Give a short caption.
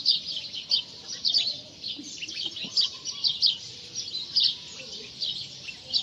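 Birds chirping continuously: a dense, irregular stream of short, high chirps, many overlapping.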